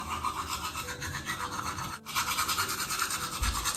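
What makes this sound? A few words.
toothbrush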